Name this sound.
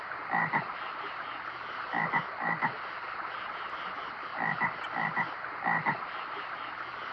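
frog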